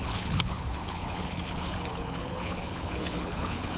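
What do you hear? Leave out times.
Electric bike ride over a dirt track: wind buffeting the microphone over a steady low hum and the tyres' rumble, with a few sharp clicks as the bike rattles over bumps.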